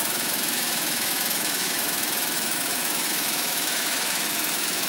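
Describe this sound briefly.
Pneumatic rivet guns rattling steadily as they drive hot steel rivets into a new hull plate of a riveted Liberty ship's steel hull.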